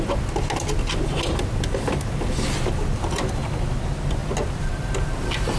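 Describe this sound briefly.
Irregular light clicks and taps from hands handling ribbon cables and plastic parts at an opened inkjet printer's circuit board, over a faint low hum.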